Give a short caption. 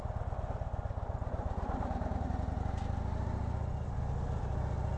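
2014 Harley-Davidson Street Glide's V-twin engine running steadily as the motorcycle is ridden slowly.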